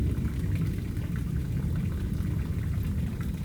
A quiet private garden in Kensington suburb of Johannesburg, a fountain, a charcoal fire, and a distant evening call for prayer from a mosque…